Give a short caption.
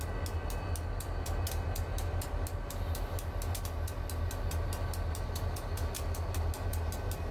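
Freight train rolling past: a steady low rumble under a regular clickety-clack of wheels over rail joints, the clicks coming faster as it goes.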